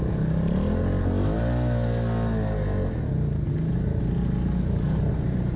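2016 Honda Rubicon 500 ATV's single-cylinder engine running under way, revving up and back down once about one and a half seconds in.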